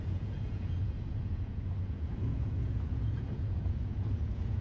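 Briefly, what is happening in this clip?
Double-stack intermodal freight train's loaded well cars rolling past: a steady rumble of steel wheels on rail.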